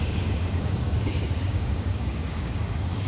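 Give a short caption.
Freight cars of a double-stack intermodal train rolling past at close range: a steady, loud rumble of steel wheels on the rails, with scattered sharp clicks from the wheels crossing rail joints.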